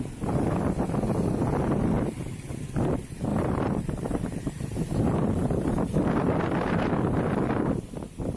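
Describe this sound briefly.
Wind buffeting the microphone in uneven gusts, swelling and dropping throughout.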